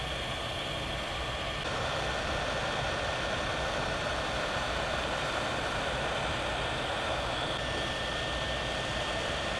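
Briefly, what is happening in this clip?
Electric heat gun running steadily.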